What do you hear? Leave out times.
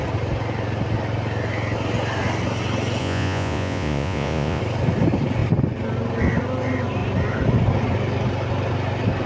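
Steady low drone of a road vehicle's engine with road noise, heard from on board while it drives.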